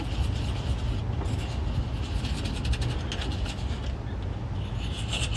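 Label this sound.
palette knife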